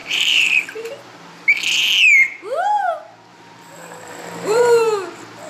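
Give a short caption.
Six-month-old baby cooing and squealing playfully in short rising-and-falling calls.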